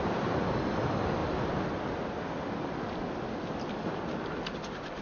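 Steady wash of waves at the shoreline. A few faint scraping clicks near the end as a knife cuts through the parrotfish's thick scales.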